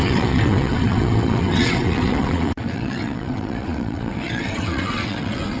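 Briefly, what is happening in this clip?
Steady roar of a gas burner under a large kadhai of milk boiling down to rabdi.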